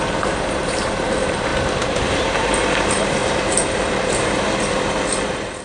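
Steady outdoor hum of distant city traffic, with a few faint high clicks and chirps; it cuts off abruptly just before the end.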